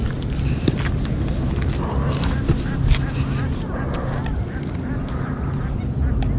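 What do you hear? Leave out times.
Waterfowl calling from the pond.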